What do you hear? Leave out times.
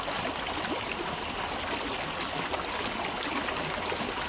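A brook's water flowing in a steady, unbroken babble.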